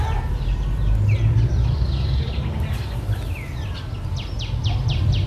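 Birds calling: a short down-slurred whistle repeated every second or so, and a little past the middle a quick run of about ten sharp notes, some five a second. A steady low rumble lies underneath.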